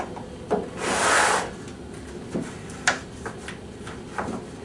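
Wooden parting stop scraping against the window frame as it is slid into place across the top, about a second in, with a few light wooden knocks and clicks as it is handled and positioned.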